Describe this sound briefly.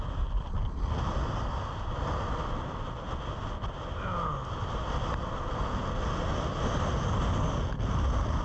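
Wind rushing over the camera's microphone as the skier goes downhill, with skis sliding and scraping on packed snow.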